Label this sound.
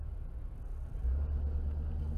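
car engine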